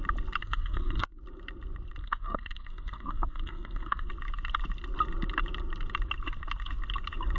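Underwater sound picked up by a submerged camera over a reef: a steady low rumble with irregular clicks and crackles scattered throughout. One sharp knock comes about a second in.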